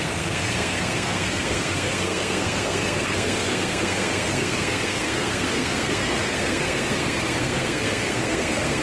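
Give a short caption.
Small waterfall cascading over rocks into a garden pond: a steady, unbroken rush of water.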